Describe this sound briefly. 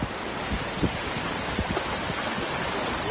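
Small waves of shallow surf washing up the beach and around the legs, a steady hiss of water and foam.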